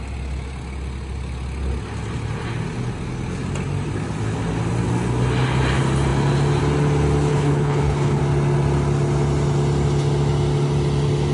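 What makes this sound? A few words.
wood chipper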